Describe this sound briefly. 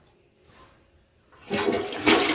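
1973 Gerber Mt. Vernon toilet flushing. After a few faint knocks.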